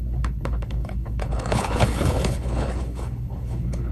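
Waxed leather rustling and scraping as it is shifted under the walking foot of a hand-crank cobbler sewing machine, with scattered small clicks from the machine's metal presser-foot parts. The rustle is loudest about one and a half to two and a half seconds in, over a steady low hum.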